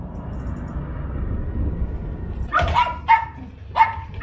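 Puppies yapping at a kennel gate: a run of short, high-pitched barks, about five of them, starting a little under three seconds in.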